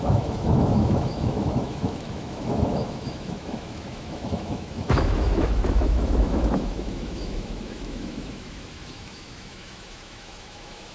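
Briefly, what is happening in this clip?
Steady rain with thunder.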